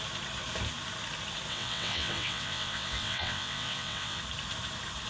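A serving spoon scooping thick stew from a plastic tub into a pot, giving three light knocks against the containers; the sharpest comes about three seconds in. A steady low hum runs underneath.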